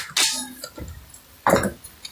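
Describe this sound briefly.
A few clinks of steel utensils.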